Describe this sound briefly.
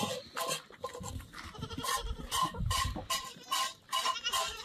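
Flock of goats and sheep bleating, many calls that arch up and down in pitch, over a rapid patter of sharp clicks or knocks.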